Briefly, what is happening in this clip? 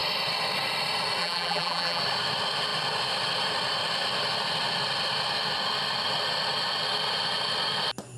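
Handheld brazing torch burning with a steady, loud hiss as copper refrigerant pipe joints on an inverter aircon compressor are brazed with silver rod.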